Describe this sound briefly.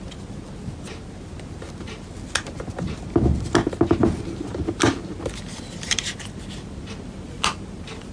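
Hard plastic parts of a car key fob shell clicking and tapping as they are handled and pressed together by hand.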